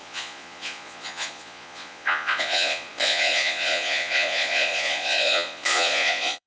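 A spoon scraping and stirring a mashed garlic-and-salt mixture in a mixing bowl. A few faint clicks come first, then a steady scraping starts about two seconds in and cuts off abruptly near the end.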